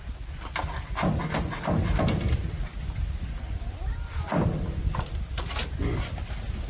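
Hollow wooden knocks and clatter of flattened split-bamboo wall panels being handled and pressed into place against a bamboo frame, in irregular strokes.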